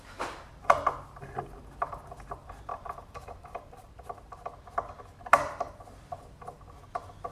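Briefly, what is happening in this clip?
Phillips screwdriver backing the pivot screw out of a scooter's aluminium brake lever: a run of small, irregular metal clicks and scrapes.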